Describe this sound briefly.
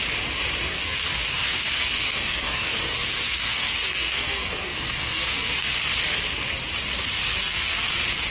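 Water jets of a pavement fountain spraying up and splashing back onto the wet paving, a steady hiss.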